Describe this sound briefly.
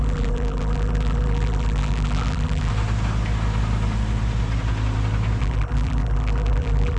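Engine of a hydraulic boat-transport trailer running steadily under the load of a sailboat.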